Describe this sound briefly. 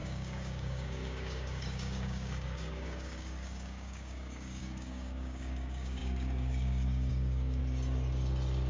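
SaltDogg tailgate salt spreader running, its electric spinner motor humming steadily while the spinner throws rock salt, the granules ticking against the concrete and a rubber mud-flap mat.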